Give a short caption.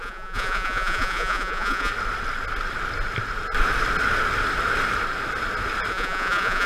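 Rushing, churning whitewater of a river rapid close around a kayak.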